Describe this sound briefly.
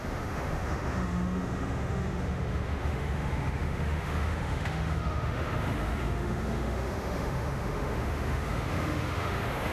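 A convoy of heavy diesel trucks, among them Kenworths and unladen tractor units, driving past one after another. The engines run loud and steady, with revs rising and falling as each truck goes by.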